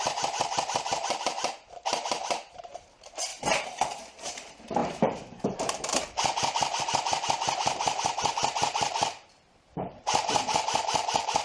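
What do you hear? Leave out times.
Airsoft electric rifle (AEG) firing on full auto.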